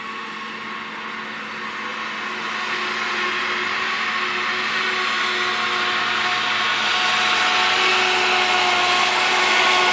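CN freight train's diesel locomotives approaching: a steady rumble with a hum of several steady tones, growing gradually louder.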